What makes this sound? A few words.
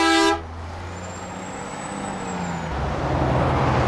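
bus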